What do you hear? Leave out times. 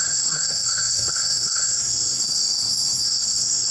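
Dense insect chorus: a steady high buzz with a fast pulsing texture.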